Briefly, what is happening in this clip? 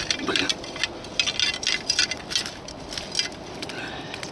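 Many small, irregular clicks, crackles and rustles from fishing line, slush and clothing as line is hauled hand over hand up through a hole in the ice.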